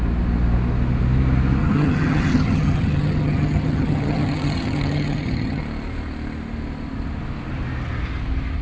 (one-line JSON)
{"title": "Deyang Rd., Jiaoxi Township - In the railway level crossing", "date": "2014-07-26 18:49:00", "description": "Traffic Sound, In the railway level crossing, Trains traveling through, Small village\nSony PCM D50+ Soundman OKM II", "latitude": "24.83", "longitude": "121.77", "altitude": "7", "timezone": "Asia/Taipei"}